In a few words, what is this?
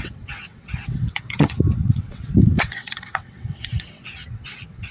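spray can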